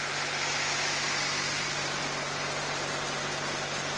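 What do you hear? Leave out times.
New Holland 4710 tractor's diesel engine running steadily, driving the sprayer's pump.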